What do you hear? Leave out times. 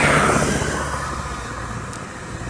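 Road traffic.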